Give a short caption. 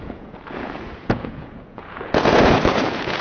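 Fireworks going off.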